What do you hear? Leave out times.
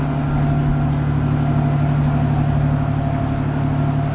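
Inboard engines of a Post sportfishing yacht cruising past at low speed, a steady low hum.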